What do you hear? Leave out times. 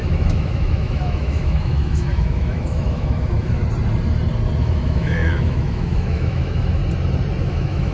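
Steady road and engine rumble inside the cabin of a moving car, a deep, even drone without breaks.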